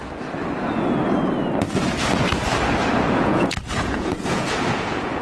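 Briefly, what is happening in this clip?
Fireworks display: many sharp bangs of bursting shells over a dense crackling hiss.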